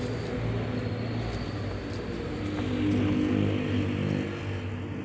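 A motor vehicle engine running, growing louder about three seconds in and then fading.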